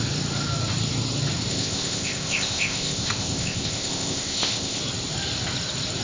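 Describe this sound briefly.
Steady chorus of insects, heard as two constant high-pitched tones.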